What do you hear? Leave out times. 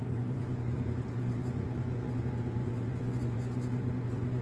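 A No. 2 graphite pencil scratching across sketchbook paper in many short shading strokes, over a steady low hum.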